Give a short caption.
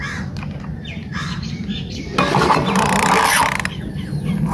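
A plastic toy car being handled and run over cloth, with scattered clicks and rattles from its plastic parts.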